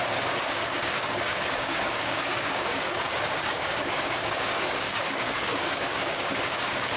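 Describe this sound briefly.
Shallow stream running over pebbles and stones, a steady rushing and babbling.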